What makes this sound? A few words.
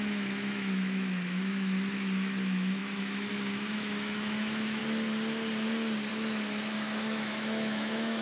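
tractor engine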